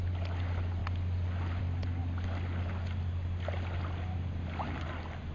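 Light splashing and lapping of lake water as hands paddle beside a sailboard, over a steady low rumble.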